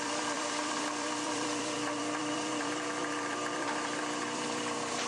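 Ship's engine and deck machinery running with a steady hum, with a faint knock near the end.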